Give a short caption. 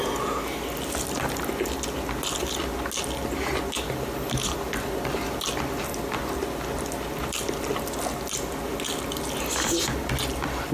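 Close-up mouth sounds of a man eating rice by hand: steady chewing with many small wet smacks and clicks.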